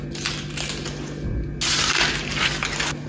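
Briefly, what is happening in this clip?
Papery outer skin of a red onion crackling and tearing as it is peeled by hand on a wooden cutting board, in short scattered bursts, with a few sharp clicks and knocks on the board.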